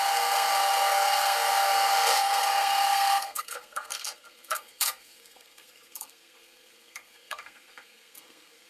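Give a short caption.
Drill press running and drilling into a thick-walled square steel tube.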